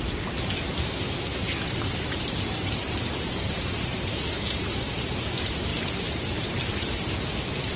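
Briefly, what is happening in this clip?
Steady rain falling.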